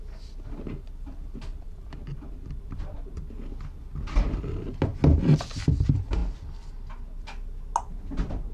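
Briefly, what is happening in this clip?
Handling sounds of an Iridium GO satellite unit and its charging cable: plugging in, picking up and setting down on the table, giving scattered clicks and knocks.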